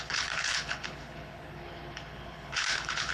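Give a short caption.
Plastic speedcube being turned fast by hand: quick runs of clicking turns broken by short pauses.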